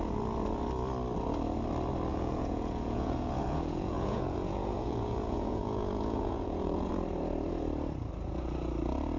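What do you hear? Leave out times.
Dirt bike engine heard from on board, revving up and down as the rider works the throttle along a rough trail, with occasional knocks and rattles from the bike over bumps.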